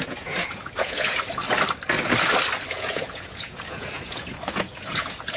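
Water sloshing and trickling in a hole in the ice as a hand reaches in and grips a northern pike to lift it out. Irregular splashes throughout, with a louder splash about two seconds in.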